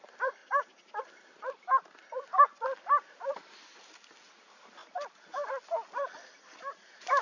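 Hunting dog baying in quick, high, yelping barks, about three to four a second, in two runs broken by a short pause about three and a half seconds in.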